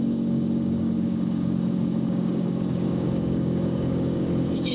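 Small car's engine running steadily at an even cruise, heard from inside the cabin as a constant low hum.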